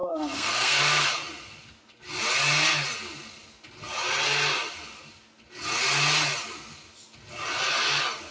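Countertop glass-jar blender pulsed on a low setting in about six short bursts, each about a second long, its motor spinning up and down each time as it mixes cream cheese with an egg.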